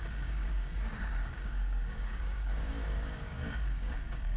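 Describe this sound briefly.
Yamaha YZ250 two-stroke dirt bike engine being ridden on a trail, revving up and down as the throttle is worked, over a heavy, constant rumble.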